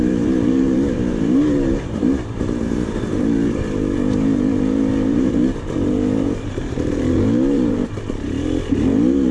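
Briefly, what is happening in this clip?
KTM 300 XC's single-cylinder two-stroke engine revving up and down as the throttle is worked.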